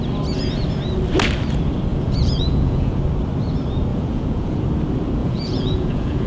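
A golf club strikes the ball once, a sharp click about a second in, on a short pitch shot from the grass. Birds chirp briefly a few times over a steady low rumble.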